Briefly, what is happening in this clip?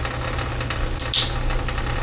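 Water dripping from a leak.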